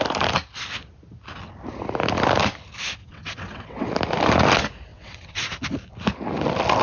Sound effects > Objects / House appliances
Flipping through dictionary pages
Me flipping through pages of a dictionary
Dictionary, Flipping